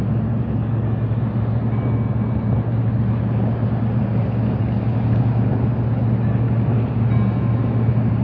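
A steady low engine hum that runs without change.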